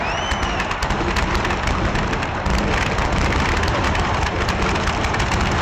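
Fireworks finale: a loud, dense, unbroken barrage of bangs and crackling shells. A brief whistle rises and falls about half a second in.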